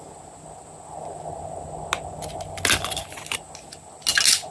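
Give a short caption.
Glossy slime being pressed, poked and stretched by hand, giving sticky crackles, clicks and small pops in irregular clusters.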